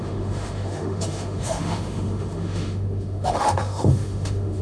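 Shredded kunafa dough being scattered and pressed by hand into a metal baking pan: faint, scattered rustles with light knocks against the pan, the most noticeable a little after three and a half seconds and about four seconds in.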